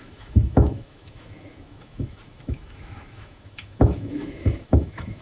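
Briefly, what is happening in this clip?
Irregular soft knocks and clicks of hands working raw chicken pockets and toothpicks on a kitchen surface, about a dozen in all.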